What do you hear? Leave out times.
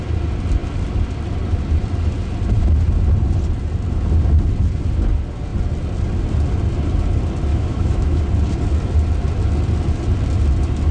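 Road noise inside the cabin of an electric Jaguar I-Pace driving at road speed on a wet road: a steady low rumble of tyres and wind, with no engine sound.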